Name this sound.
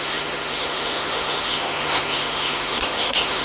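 dog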